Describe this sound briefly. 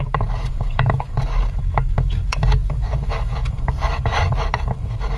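Car interior while driving: steady low engine and road rumble, with frequent rattling and scraping clicks from the dashboard.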